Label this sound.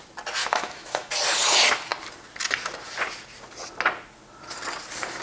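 paper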